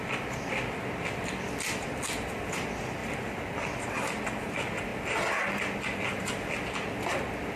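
Close-miked eating sounds: chewing a crunchy raw vegetable, then a metal spoon and fork clicking and stirring through a wet salad on a ceramic plate. There are scattered small clicks and one louder burst about five and a half seconds in.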